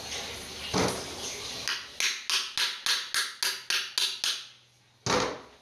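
A run of about ten sharp taps, evenly spaced at three or four a second, each ringing briefly. A softer knock comes before them and a short rustle near the end.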